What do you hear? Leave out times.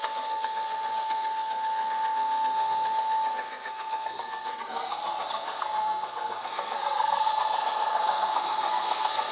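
An engine running with a rapid, even pulsing beat and a steady high whine.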